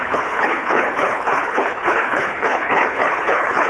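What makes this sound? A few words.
audience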